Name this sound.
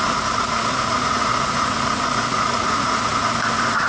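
room tone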